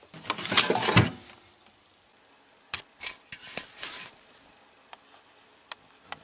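Aluminium drink cans and other small items being handled and moved around. A burst of rustling and clatter comes in the first second and a half, then scattered light knocks and clicks follow.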